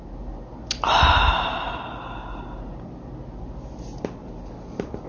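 A person's long, exasperated sigh blown out close to the microphone, starting with a short mouth click about a second in and fading away over about two seconds, followed by a few faint ticks.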